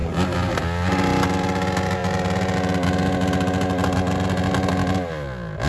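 Small scooter engine revving hard: the revs climb, hold high and steady for about four seconds, then swing up and down repeatedly near the end.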